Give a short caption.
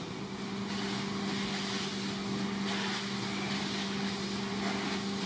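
A steady, low mechanical hum.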